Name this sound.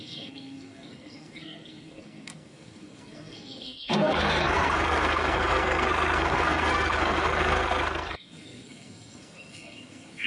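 engine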